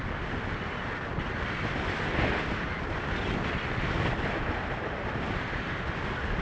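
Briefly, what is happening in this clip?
Airflow rushing over the camera's microphone on a tandem paraglider in flight: a steady rushing noise that swells a few times.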